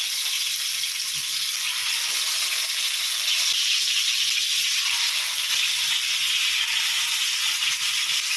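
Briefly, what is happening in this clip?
Marinated chicken pieces sizzling as they shallow-fry in hot oil in a frying pan.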